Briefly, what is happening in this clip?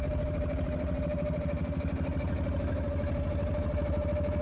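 A boat's engine running steadily at speed, loud and close: a constant tone over a fast low throb.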